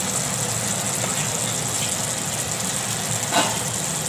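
Thick crab and coconut masala simmering in an open kadai, a steady low hiss and bubbling of the gravy as it cooks. There is a brief tap about three and a half seconds in.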